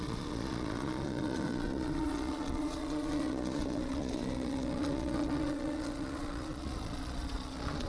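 Radio-controlled model Hafner autogyro's motor and propeller running steadily in flight, a constant hum with a slight waver in pitch, under gusts of wind on the microphone; a loud wind gust hits at the very end.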